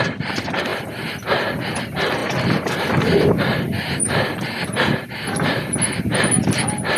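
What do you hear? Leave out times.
Mountain biker panting hard while racing downhill, over the constant rattle and knocking of the bike and rumble of the tyres on a bumpy dirt trail.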